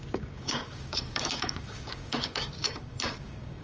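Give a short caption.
Metal clinks and knocks of a three-jaw lathe chuck being fitted onto the spindle flange and its bolts tightened with a wrench.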